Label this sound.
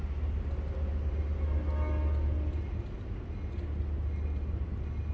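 crossing bell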